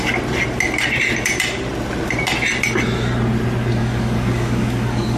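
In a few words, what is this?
skillet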